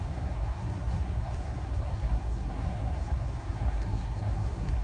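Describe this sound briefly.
Steady, low cabin rumble inside a McDonnell Douglas MD-88 airliner descending on approach to land, from its rear-mounted Pratt & Whitney JT8D turbofans and the air rushing past the fuselage.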